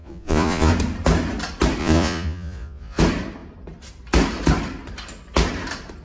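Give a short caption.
Boxing gloves punching a heavy bag: about sixteen sharp thuds, some single and some in quick combinations of two or three, each trailing off briefly.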